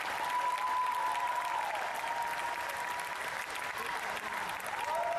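Concert audience applauding and cheering, with long whistles rising and falling above the clapping, and a fresh whistle near the end.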